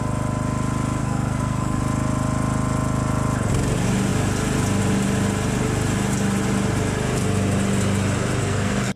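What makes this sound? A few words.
lawn mower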